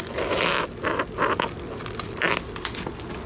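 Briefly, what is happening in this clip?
Clear plastic binder pocket pages crinkling and rustling as they are handled and turned.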